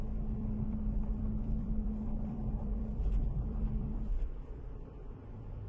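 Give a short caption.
Low engine and road rumble inside a moving car's cabin.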